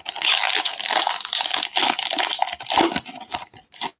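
Foil trading-card pack wrapper crinkling and tearing as it is ripped open by hand, with its sharpest tear about three seconds in.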